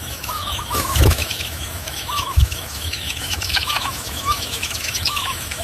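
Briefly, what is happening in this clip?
Birds calling at a nest.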